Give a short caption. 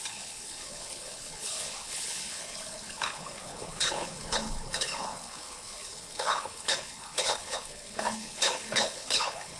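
Stir-frying in a wok.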